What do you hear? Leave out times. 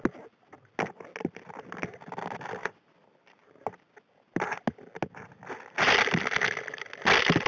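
Gravel and small rocks clattering and knocking against the nozzle of a Model 625 HD P hand suction dredge as they are sucked in, heard underwater.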